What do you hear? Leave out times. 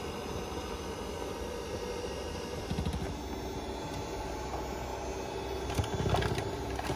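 Electric hand mixer running with a steady motor hum.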